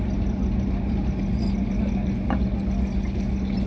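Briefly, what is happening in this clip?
A boat engine running steadily in the background, a low even hum.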